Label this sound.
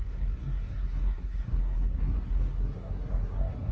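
boat engine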